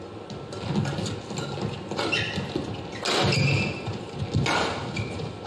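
Badminton rally: sharp cracks of rackets striking the shuttlecock, three loud ones a little over a second apart in the second half, with court shoes squeaking on the mat.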